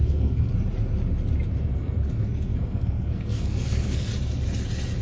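Car engine idling, a steady low rumble heard inside the cabin; a soft hiss joins about two-thirds of the way through.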